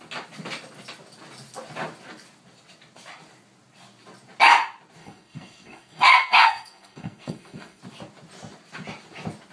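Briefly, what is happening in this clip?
Two dogs, one small and one large, playing together.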